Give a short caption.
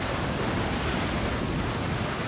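Sea surf breaking on a beach with wind, the wash swelling and ebbing.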